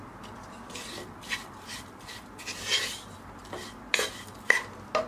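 Wooden spoon scraping and stirring masala-coated prawns around a pan, a string of irregular short scrapes over a faint steady hiss.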